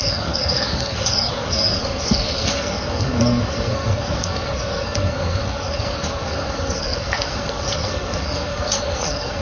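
An insect chirping steadily in the bush: short high chirps, each sliding down in pitch, about two a second, over a faint steady hum, with a few sharp knocks.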